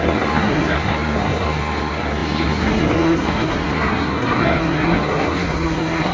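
DB Class 425 electric multiple unit running over the station tracks, a steady electric drone with several held tones over rolling noise; a lower tone joins about two seconds in.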